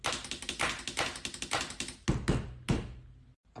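Pencil rapidly scribbling and tapping on paper on a table: a quick run of sharp taps for about two seconds, then a few louder, separate strikes near the end.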